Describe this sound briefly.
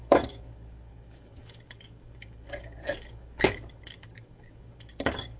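Intermittent metallic clinks and knocks of tools and metal parts being handled while a stub of old hose is worked off the removed water pump.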